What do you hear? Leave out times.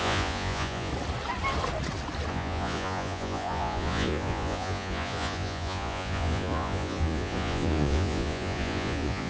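Small surf breaking and washing up a sandy beach in a steady wash, with wind rumbling on the microphone.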